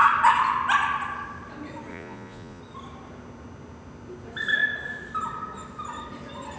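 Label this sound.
dog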